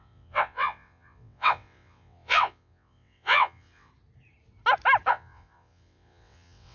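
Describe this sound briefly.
An animal calling loudly and repeatedly.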